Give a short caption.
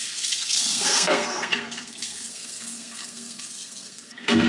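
Kitchen faucet water running into the sink and splashing over a glass fridge shelf as it is rinsed, in two stretches with a pause and a couple of knocks between them.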